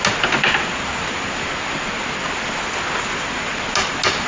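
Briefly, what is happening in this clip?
Sharp knocks on split-bamboo floor slats.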